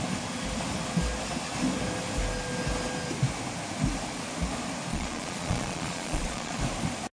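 River water rushing and splashing around a waterwheel's paddles as the wheel turns in the current, with irregular low thumps. A faint steady hum in the first few seconds, and the sound cuts out briefly near the end.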